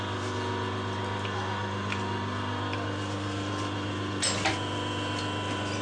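Bottle-cap molding machine running, its electric motor giving a steady hum with a few faint ticks. About four seconds in comes a sharp double clunk from the machine.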